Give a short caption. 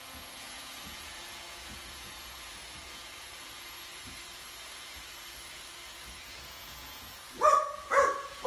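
A boxer puppy barking at a running iRobot Roomba robot vacuum, whose steady hum runs underneath.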